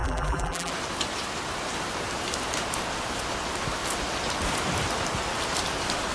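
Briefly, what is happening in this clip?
Steady rain falling.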